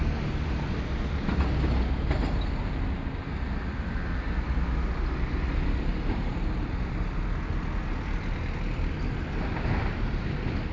Sec., Zhongxing Rd., 五結鄉四結村 - At railroad crossing
At railroad crossing, Traffic Sound, Trains traveling through
Sony PCM D50+ Soundman OKM II